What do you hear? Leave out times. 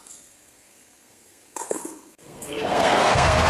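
A tennis racket strikes the ball in a forehand.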